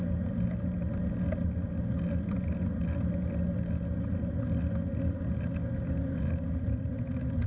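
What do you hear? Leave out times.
Steady hum and low rumble of a bicycle rolling along an asphalt road.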